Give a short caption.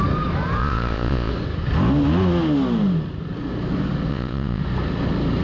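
Onboard sound of a TVS Apache RR310's single-cylinder engine running under way with wind and road noise, picking up speed.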